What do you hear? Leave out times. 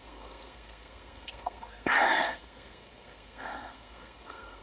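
Mostly quiet, broken by a few short breathy bursts like sniffs or sharp exhales.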